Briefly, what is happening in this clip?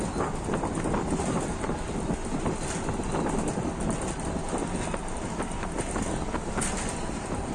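Steady rumble of a moving road vehicle heard from inside it: engine and tyre noise on the road, with no pauses.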